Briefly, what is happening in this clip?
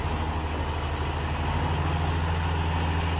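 Vector VecLoader vacuum loader's diesel engine idling.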